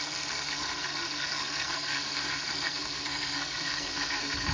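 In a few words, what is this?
angle grinder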